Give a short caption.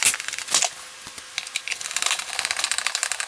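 Plastic clicks and knocks as the Fluke 87 multimeter's circuit board and case halves are fitted back together.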